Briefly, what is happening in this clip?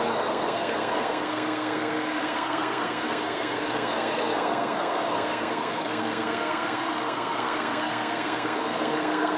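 Hoover Turbopower 4000 upright vacuum running steadily over carpet. Its 7-amp motor drives a retrofit 20-blade fan impeller and a soft-nylon CWP brush roll, giving an even rush of air with a steady hum underneath.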